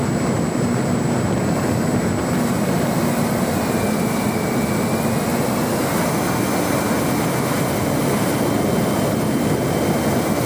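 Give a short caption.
Onboard recording of an electric ParkZone Spitfire RC model in flight: its motor and propeller running steadily under heavy wind rush. Later on, a faint high motor whine shifts and steps up in pitch.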